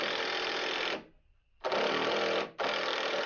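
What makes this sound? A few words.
impact driver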